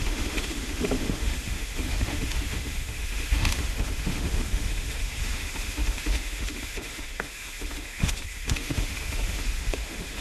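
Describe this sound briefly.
Mountain bike ridden fast down a dirt trail, heard from a camera mounted on the bike: wind rumble on the microphone and tyre noise, with knocks and rattles over roots and rocks, and the rear freehub's ratcheting buzz while coasting.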